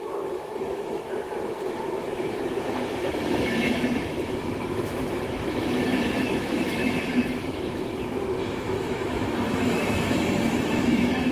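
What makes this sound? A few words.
train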